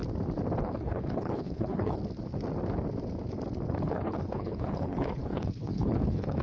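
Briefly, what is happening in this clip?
Strong wind buffeting the microphone in the open: a loud, steady low rumble with faint scattered crackles.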